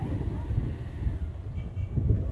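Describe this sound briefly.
Wind buffeting the phone's microphone, an uneven low rumble over faint street sound.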